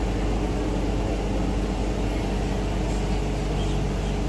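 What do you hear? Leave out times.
Interior of an MTR Island Line Q-Train metro car running through the tunnel and slowing into a station: steady rumble with a low motor hum.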